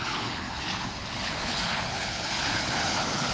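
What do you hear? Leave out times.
Boeing 737-700 airliner's CFM56-7B turbofan engines on landing approach, flying past low.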